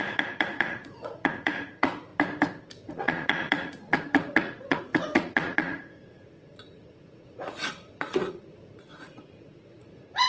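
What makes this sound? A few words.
cleaver chopping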